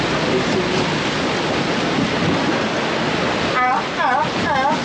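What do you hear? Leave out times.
Wind and choppy sea water rushing around a small open boat, a steady noise.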